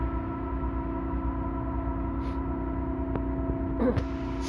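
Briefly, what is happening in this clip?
Steady hum of a ship's engines and deck machinery underway, several held tones over a low rumble.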